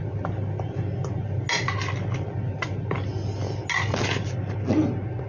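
Light clinks and knocks on a ceramic plate as fish pieces are turned in the marinade, with two sharper knocks about one and a half and three and a half seconds in and a few fainter ticks between them.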